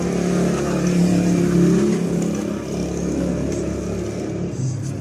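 A motor vehicle engine running nearby, its pitch holding steady and then settling a little lower near the end.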